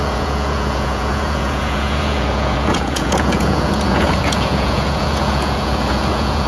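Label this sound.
garbage truck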